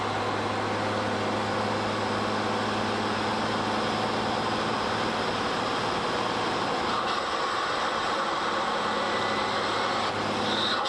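Engine intake noise picked up by a microphone inside the airbox while driving: a steady, loud low hum with a rushing air sound over it, holding an even pitch.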